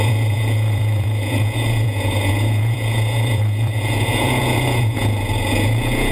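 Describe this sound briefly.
ATV engine running continuously, its revs rising and falling as the throttle changes.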